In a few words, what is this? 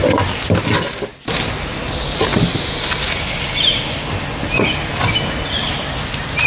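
wooden stakes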